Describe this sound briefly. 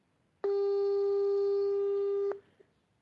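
Telephone call tone.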